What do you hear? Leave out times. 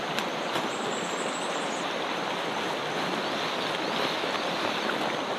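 Steady rushing of a shallow river running over rocks.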